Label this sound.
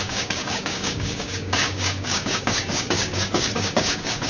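paintbrush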